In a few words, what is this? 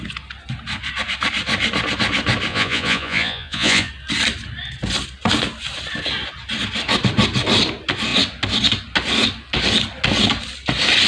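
rubbing paper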